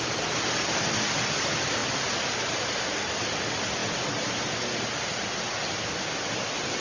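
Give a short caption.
Several early-1950s Lionel O-gauge diesel trains with twin-motor F3 locomotives running at once on MTH RealTrax track, a loud steady rushing rumble of wheels and motors.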